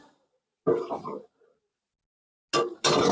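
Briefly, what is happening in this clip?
Slotted metal spatula scraping and stirring through chicken curry in a steel kadai: a clack on the pan.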